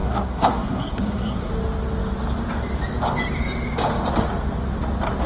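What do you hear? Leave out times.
Heavy diesel earthmoving machinery, excavators and dump trucks, running steadily with a low engine drone and a mid-pitched hum that comes and goes. About eight sharp clunks and knocks from the buckets and rock sound through it.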